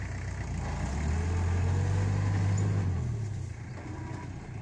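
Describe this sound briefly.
Iseki farm tractor's diesel engine working under load.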